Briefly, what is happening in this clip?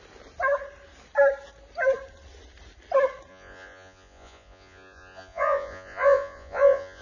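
Spanish hound (sabueso español) giving tongue on a wild boar's scent trail: short barks in quick runs of three to six.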